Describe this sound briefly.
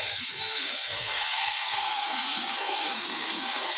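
Handheld electric stone cutter with a diamond blade running steadily as it cuts a wet granite slab, giving a high hissing whine.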